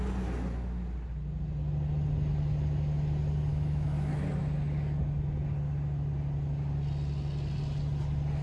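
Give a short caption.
Kenworth truck's diesel engine pulling uphill, heard from inside the cab: a steady low drone whose pitch steps up and down several times, with a few brief rushes of noise over it.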